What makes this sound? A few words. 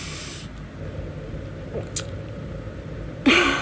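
human breath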